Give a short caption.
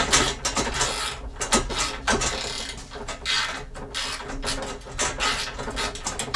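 Hand tools and loosened fittings worked on a car's stripped front end around the radiator and condenser support: irregular clicks, clinks and scraping of metal and plastic parts.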